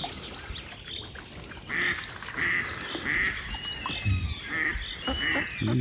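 Live decoy hen duck calling faintly on open water: a series of short quacks repeating a little under a second apart, calling for a drake.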